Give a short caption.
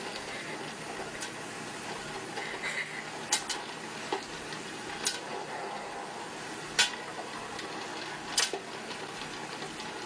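Popcorn popping in a pot under an upturned glass bowl.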